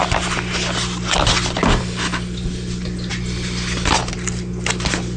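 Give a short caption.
Hard plastic fishing lures and their packaging being handled: scattered clicks, knocks and short rustles at uneven intervals, over a steady low hum.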